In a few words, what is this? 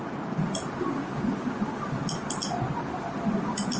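computer mouse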